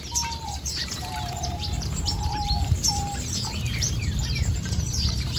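A flock of small aviary finches chirping and twittering, many short high calls overlapping, with a few lower, level-pitched notes in the first half, over a steady low rumble.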